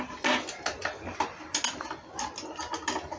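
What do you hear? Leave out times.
A long screwdriver turning screws out of a plastic vacuum cleaner housing: many quick clicks and scrapes of metal on the screws and plastic, coming in spells, with some squeaking.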